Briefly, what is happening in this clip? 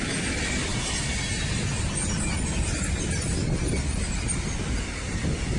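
A train passing close by.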